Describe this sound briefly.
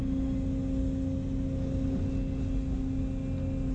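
Volvo excavator's diesel engine and hydraulics running, heard from inside the cab.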